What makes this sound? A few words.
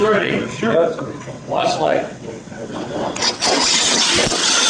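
RC truck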